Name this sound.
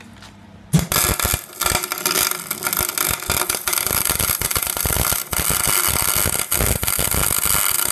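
MIG welder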